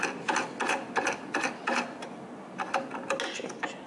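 Irregular small clicks and taps from hands working the blade holder on a USCutter SC2 vinyl cutter's carriage, adjusting a knife that is cutting too deep. A louder knock comes just before the end.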